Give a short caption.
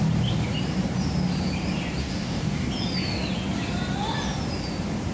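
Steady low hum of road traffic, with many short high bird chirps that slide downward in pitch.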